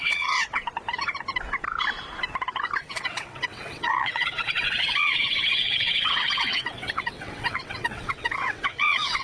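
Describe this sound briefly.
Common moorhen calling over and over, in long runs with short breaks. It is a lure recording of moorhen calls played to draw the birds into nets at night.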